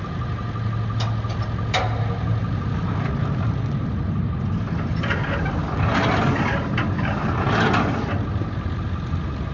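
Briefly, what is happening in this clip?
Jet-A refueler truck's engine idling steadily.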